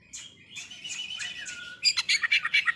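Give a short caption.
Male Oriental magpie-robin singing: loud, varied phrases of clear whistles and fast chattering trills, broken by short pauses.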